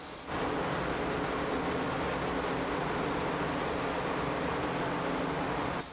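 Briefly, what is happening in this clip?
SATA paint spray gun hissing as compressed air atomizes paint onto the car body.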